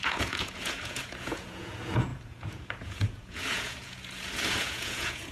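Plastic grocery bags rustling and crinkling as packs of meat are unpacked. A couple of knocks about two and three seconds in, as plastic meat trays are set down on the counter.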